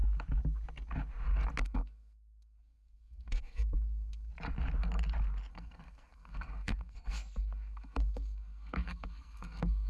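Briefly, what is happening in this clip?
Wind buffeting the microphone through an open window of a moving car, a heavy low rumble broken by frequent sharp knocks and rattles from handling.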